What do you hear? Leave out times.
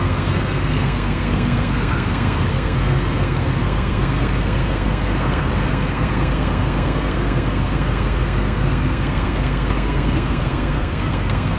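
Tracked excavator's diesel engine running steadily under hydraulic load, with a dense grinding and rattling over it.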